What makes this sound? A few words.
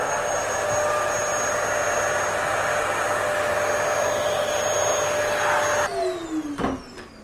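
vacuum cleaner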